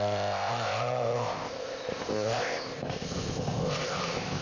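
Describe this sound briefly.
Trials motorcycle engine revving up and down in repeated quick blips of the throttle.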